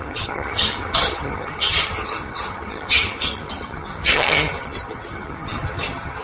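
Close-miked eating sounds: wet chewing and lip-smacking clicks from eating rice and curry by hand. About halfway through there is a louder clatter as a steel curry bowl is handled.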